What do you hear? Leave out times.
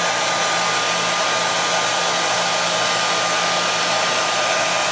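Handheld hair dryer switched on and running steadily with a thin, steady whine, blowing over freshly applied lace spray on a wig's lace.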